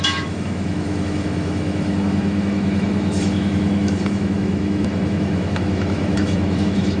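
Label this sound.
spatula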